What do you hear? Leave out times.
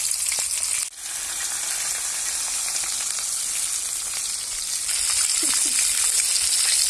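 Whole chicken deep-frying in hot oil in a karahi: a steady, loud sizzle with a hissing spatter.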